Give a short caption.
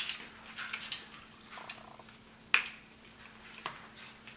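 Close-miked eating sounds: wet smacking and sucking while picking shellfish from a seafood boil.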